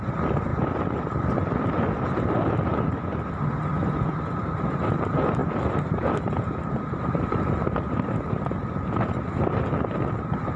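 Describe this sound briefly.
Steady running noise of a road vehicle driving at speed, tyres and engine with rushing air, with a constant high hum throughout.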